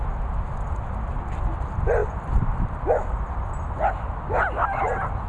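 Dogs barking: single barks about one and a half, two and a half and three and a half seconds in, then a quick run of three near the end.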